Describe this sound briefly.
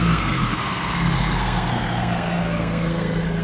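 Big-turbo MK5 VW GTI 2.0T TSI four-cylinder (Garrett GTX3076 turbo) making a full-throttle pull on a chassis dyno.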